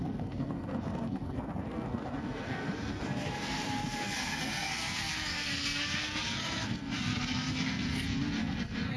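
Rage R200RT buggy's engine revving up and down as it drifts past, coming in strongly about two and a half seconds in, over heavy wind buffeting on the microphone.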